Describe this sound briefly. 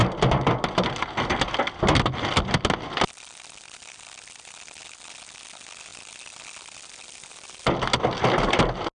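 Large hailstones pelting a car's roof, windshield and rear window in a dense, rapid clatter of hard impacts, with the glass cracking under them.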